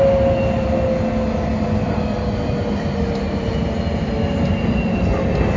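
Inside a Seibu 40000 series train, the whine of its Toshiba IGBT-VVVF inverter and permanent-magnet synchronous motors slides slowly down in pitch over the running noise as the train slows. Near the end there is a short loud burst, likely a level-crossing bell passing by.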